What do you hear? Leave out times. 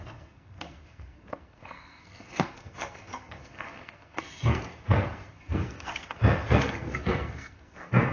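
Clear plastic packaging crinkling and rustling as it is handled and pulled open, with scattered clicks and knocks.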